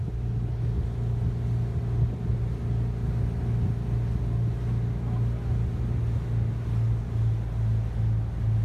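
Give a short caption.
Boat motor running steadily at speed while towing, with wake water rushing and wind buffeting the microphone.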